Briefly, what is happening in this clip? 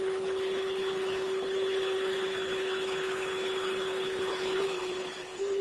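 Ryobi PCL734 3-gallon 18V cordless wet/dry vacuum running on high, a steady motor hum with a high whine over rushing air, as it sucks debris off a carpet mat through the bare hose.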